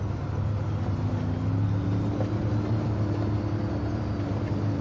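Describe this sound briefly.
ATV engine running under way, its pitch rising and falling with the throttle, with wind buffeting the microphone.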